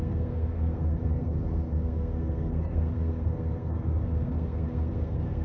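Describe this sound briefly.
Steady cabin drone of a jet airliner in cruise flight: engine and airflow noise heard inside the cabin, a deep rumble with several steady hum tones over it, unchanging throughout.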